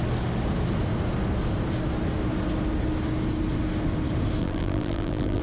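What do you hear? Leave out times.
Case IH Axial-Flow 2577 combine running while harvesting corn.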